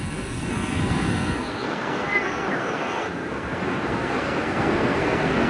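Ocean surf breaking and washing up the beach, a steady rushing that swells and eases.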